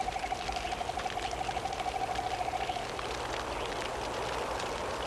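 Wood fire crackling and popping steadily. For the first three seconds a single wavering high tone is held over it, then it stops.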